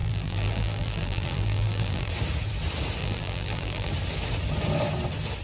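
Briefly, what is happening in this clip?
Heavy rain beating on a car's windshield and body over the steady rumble of the engine and road, heard inside the cabin.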